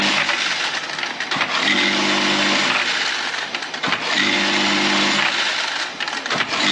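Automatic tablet counting and bottle-filling machine running: a steady rattle of tablets moving over the counter's feeder tray, with a low hum that comes on for about a second roughly every two and a half seconds, each time just after a sharp click.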